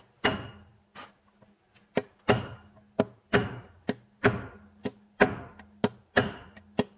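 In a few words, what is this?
hammer and punch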